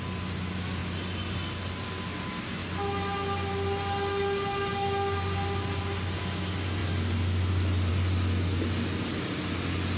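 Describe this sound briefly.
Standing PNR diesel train's engine running with a steady low drone beside the platform.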